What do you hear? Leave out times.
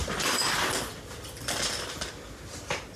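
Coffee bag rustling and crinkling while whole coffee beans are scooped out, in short irregular bursts with a few light clicks.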